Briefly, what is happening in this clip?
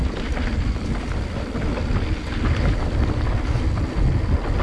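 Wind buffeting the microphone of a mountain bike's rider-mounted camera, with tyre noise on a dirt trail during a fast descent.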